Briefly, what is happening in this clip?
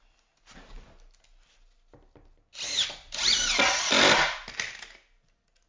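Cordless drill-driver driving screws down through old floorboards into the joists and a new timber brace: several short bursts.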